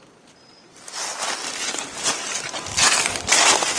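Footsteps crunching through dry fallen leaves, starting about a second in and getting louder near the end.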